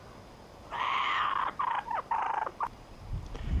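Kookaburra giving a harsh, throaty chuckling call in two main bursts while its neck is being scratched.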